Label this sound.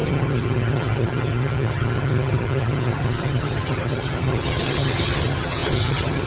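frying oil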